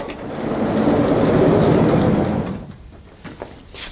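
A vertically sliding chalkboard panel being pulled down in its frame: one smooth rumble that swells up and dies away over about two and a half seconds.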